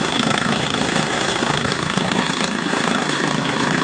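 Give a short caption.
Walk-behind brush hog's engine running steadily as the mower is pushed through tall grass and weeds.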